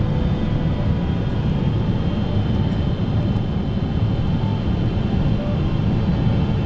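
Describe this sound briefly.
Cabin noise of a Boeing 777-300ER on final approach: the steady low rumble of its GE90 engines and the airflow, with a few steady high whining tones over it.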